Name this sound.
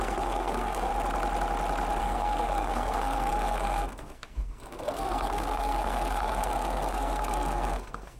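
sewing machine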